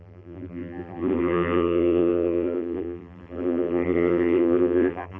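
Royal Enfield Interceptor 650's parallel-twin engine pulling away under throttle: two strong pulls with a brief break between them just after three seconds in, then another rise near the end.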